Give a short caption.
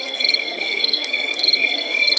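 Chorus of chirping insects: one steady high trill with chirps repeating at a quick, even rhythm, over a low even hiss.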